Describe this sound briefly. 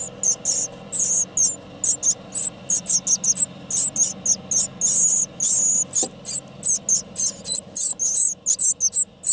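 Great tit nestlings begging to be fed: a dense, continuous chorus of rapid, high-pitched cheeping calls from the brood.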